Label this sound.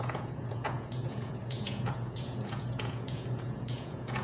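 coins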